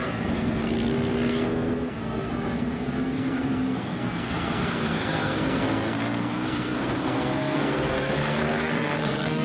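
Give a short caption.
Several racing motorcycles' engines revving hard and falling off again as the bikes accelerate and brake through tight corners. Their overlapping pitches rise and fall again and again without a break.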